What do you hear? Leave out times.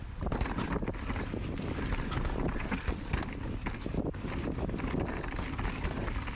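Mountain bike descending a dirt forest trail at speed: a steady rumble of wind on the camera microphone and tyre noise, broken by frequent clicks and clatters as the bike rolls over roots and rocks.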